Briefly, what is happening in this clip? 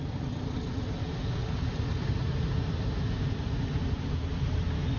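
Classic Chevy pickup trucks' engines running as the trucks roll past at low speed.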